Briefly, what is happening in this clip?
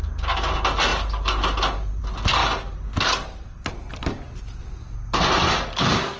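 The sheet-metal housing of a wall heater knocking and scraping against a wooden frame as it is worked into place.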